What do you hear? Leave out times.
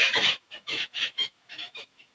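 Whiteboard eraser rubbing across a whiteboard.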